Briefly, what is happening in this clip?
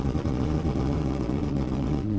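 Mazda 13B rotary engine of an RX2 drag car at full throttle, heard from inside the cockpit, its pitch climbing and dropping back several times as the air-shifted gearbox changes gear.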